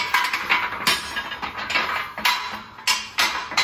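Steel bed beams of a shop press being shifted and lowered by hand, knocking against the press frame: a string of irregular sharp metal clanks.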